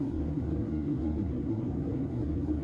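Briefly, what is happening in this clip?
Boeing 737-800's CFM56-7B turbofan engines heard from inside the cabin during the climb after takeoff: a loud, steady rumble and rush of air with a constant hum.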